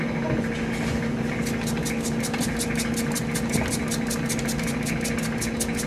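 Steady machine hum with a fast, even pulsing hiss above it, about five pulses a second, starting about a second in.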